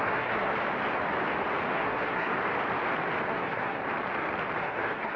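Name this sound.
audience applause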